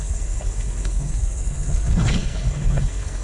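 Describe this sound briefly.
Wind rumbling on the microphone over small waves washing against jetty rocks.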